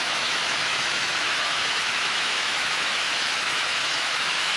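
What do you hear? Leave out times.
HO-scale model freight trains rolling past on two tracks at once: a steady rolling noise of metal wheels on the rails.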